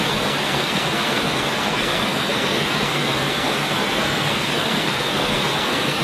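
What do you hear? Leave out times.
Steady, even rushing of falling water, a waterfall's continuous roar with no change in level.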